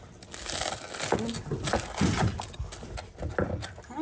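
A chef's knife sawing through a grilled cheese sandwich on a wooden cutting board: crackly crunching of the crisp toasted crust, with a few sharp clicks.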